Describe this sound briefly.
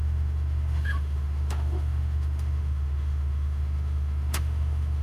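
Morris Minor's four-cylinder engine idling steadily, with scattered light clicks as the dashboard push-buttons for the washer and wipers are pressed.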